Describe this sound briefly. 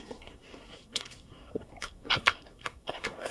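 A person chewing and crunching food, with many small mouth clicks and louder crunches at irregular moments.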